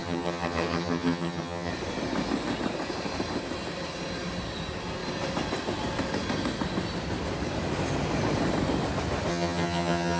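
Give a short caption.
Freight cars of a passing manifest train rolling by close up.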